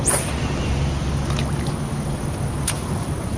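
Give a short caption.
A small motor humming steadily at a low pitch.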